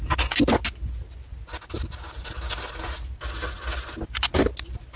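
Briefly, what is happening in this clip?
Felt-tip whiteboard marker scratching across paper in many short, irregular strokes as large letters are drawn and filled in.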